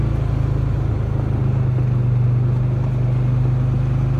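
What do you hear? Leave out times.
Small off-road vehicle engine running steadily at low, even speed while descending a dirt trail.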